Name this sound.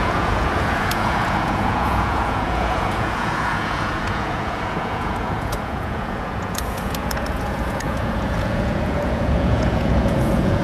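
traffic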